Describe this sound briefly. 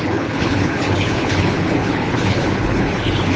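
Water poured from a mug over a wet dog, splashing and running into a galvanized metal tub, over a steady low hum.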